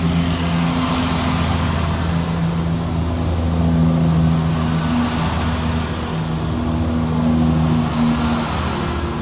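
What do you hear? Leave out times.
Chiltern Railways Class 168 diesel multiple unit pulling out of the station, its underfloor diesel engines running under load as the coaches pass.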